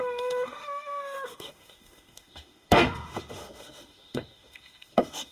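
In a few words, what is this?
rooster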